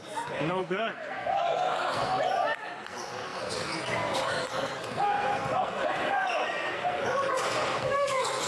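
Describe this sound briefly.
Basketball bouncing on a hardwood gym floor during live play, with sharp thuds through the whole stretch and voices calling out, echoing in a large gymnasium.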